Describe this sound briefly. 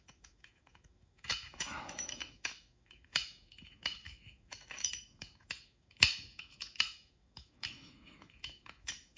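A Glock front sight tool clicking and scraping against a Walther PDP pistol slide as the front sight screw is worked loose. The metallic clicks and clinks come irregularly.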